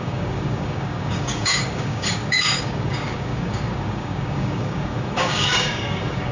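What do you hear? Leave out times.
Dishes and metal utensils clinking and clattering.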